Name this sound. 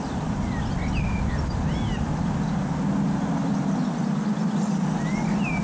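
bird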